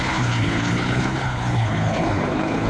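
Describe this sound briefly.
Modified riding lawn mower's engine running loud through an aftermarket exhaust.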